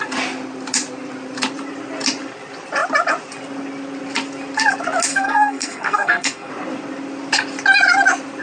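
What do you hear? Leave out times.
Kitchen knife chopping onions on a wooden cutting board: irregular sharp chops. Between them come several short, high-pitched cries that bend in pitch.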